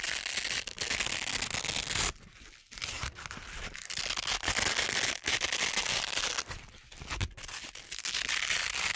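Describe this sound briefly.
Velcro hook-and-loop straps being peeled apart close to the microphone.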